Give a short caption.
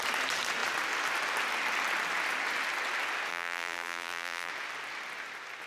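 Audience applauding: a few scattered claps.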